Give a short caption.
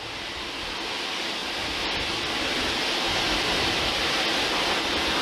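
Steam train passing close by: a rising hiss of steam.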